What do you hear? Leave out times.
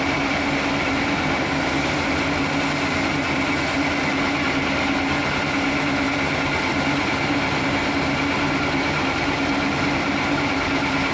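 Caterpillar 330D L excavator's diesel engine running steadily while the machine digs and loads dirt into a dump truck, its pitch holding even throughout, with no distinct knocks or bangs.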